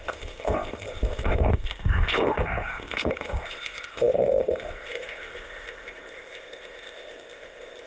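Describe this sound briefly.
Muffled underwater water noise and bumps against an action camera's waterproof housing during a spearfishing dive.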